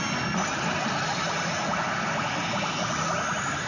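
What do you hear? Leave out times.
Pachinko machine and parlor din: a dense, steady clatter and rushing noise.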